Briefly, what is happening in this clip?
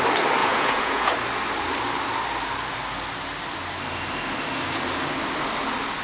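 Street traffic noise: a vehicle passing.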